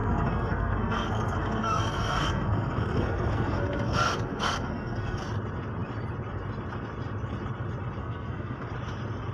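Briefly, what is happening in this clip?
Engine and road noise of a truck driving, heard from inside the cab.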